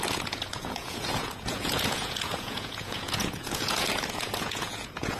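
Rustling and crinkling of a black nylon fabric bag being handled, with irregular scratchy noise and small clicks. It starts and stops abruptly.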